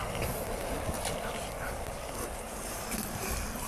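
Skateboard wheels rolling over rough concrete with a steady low rumble, broken by three sharp clacks of the board, the loudest near the end.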